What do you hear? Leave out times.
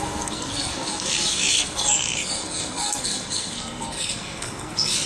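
Small birds chirping in quick runs of short calls, in several bouts.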